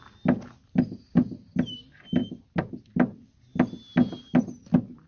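A dog barking over and over, short sharp barks about two to three a second.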